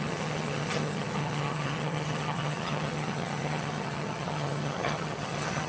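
New Holland T7.245 tractor running steadily on the road, heard from inside its cab, with a few light ticks. Near the end an oncoming tractor and spreader pass close alongside, adding a second engine note and making it a little louder.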